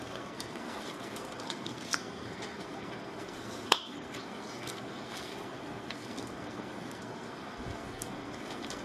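A wooden spatula stirring thick chicken curry gravy in a black nonstick wok: wet squelching under a steady hiss, with scattered light taps of the spatula against the pan, the sharpest about three and a half seconds in.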